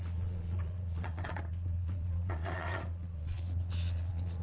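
Footsteps crunching and rustling through dry fallen leaves on a lawn, with two louder crunches about one and two and a half seconds in, over a steady low hum.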